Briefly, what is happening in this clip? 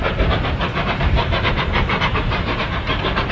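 Andrew Barclay industrial saddle-tank steam locomotive working a three-coach train, its chimney exhaust beating in a rapid, regular rhythm over a steady low rumble.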